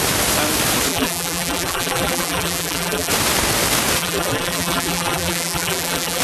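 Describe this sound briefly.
Loud, steady static hiss spread evenly from low to very high pitch, with no change in level.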